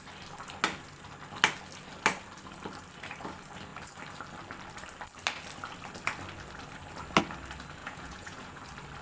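A metal ladle stirring cooked rice and dal into simmering sambar in an aluminium kadai, giving a few sharp clinks against the pan over a soft, steady bubbling.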